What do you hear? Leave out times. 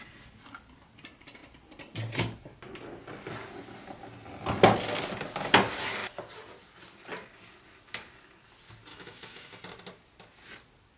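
Light plastic clicks and taps from a toy train caboose being handled.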